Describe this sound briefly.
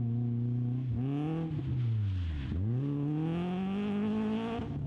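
Rally cars driven flat out on a gravel stage, one after another, among them a BMW 3 Series E30. The engines rev high and drop as they shift through the gears, the pitch rising and falling repeatedly as each car passes.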